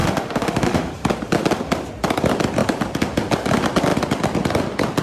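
Fireworks going off in a rapid, continuous barrage of bangs and crackles, many per second, with a brief lull about two seconds in.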